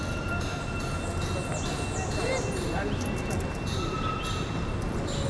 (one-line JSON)
{"title": "Ibagué, Ibagué, Tolima, Colombia - Ibagué deriva sonora01", "date": "2014-11-14 09:42:00", "description": "Ejercicio de deriva sonora por el centro de Ibagué.\nPunto de partida: Hotel Ambalá\nSoundwalk excercise throughout Ibagué's dowtown.\nEquipment:\nZoom h2n stereo mics Primo 172.\nTechnique: XY", "latitude": "4.44", "longitude": "-75.24", "altitude": "1285", "timezone": "America/Bogota"}